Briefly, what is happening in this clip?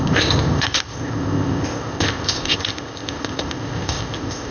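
Footsteps crunching and scuffing over a debris-strewn floor, with scattered sharp clicks and knocks.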